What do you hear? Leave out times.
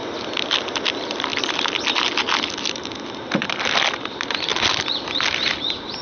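Plastic ramen packets crinkling and tearing in repeated bursts as the noodles and soup powder go into a pot of boiling water on a portable gas stove, over a steady rushing hiss.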